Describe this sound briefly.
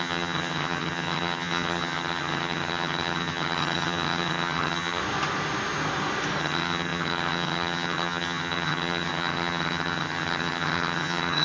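Steady running hum of a TEDERIC injection molding machine producing plastic caps: a low steady tone under broad machine noise.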